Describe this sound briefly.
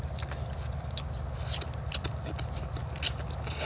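People eating noodles with chopsticks: chewing, slurping and mouth sounds, with scattered small clicks and taps over a steady low hum.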